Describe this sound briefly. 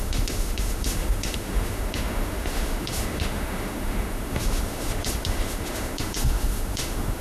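Chalk writing on a blackboard: irregular sharp taps and scratches as the chalk forms letters stroke by stroke, over a low room rumble.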